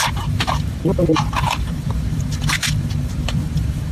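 Irregular light clicks and taps of hands handling a small plastic camera accessory and its packaging, over a low steady hum.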